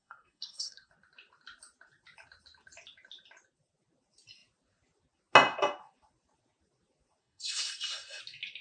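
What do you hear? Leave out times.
Metal clinks of a stainless steel jigger and shaker tin: two sharp clinks.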